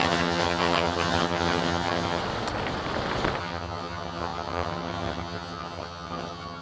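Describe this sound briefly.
Wind buffeting the microphone and tyre noise on a gravel track while riding a motorcycle, with the engine running steadily underneath.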